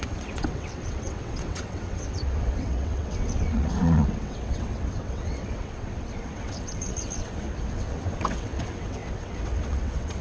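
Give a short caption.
Cleaver knocking irregularly against a wooden chopping block as raw chicken breast is sliced.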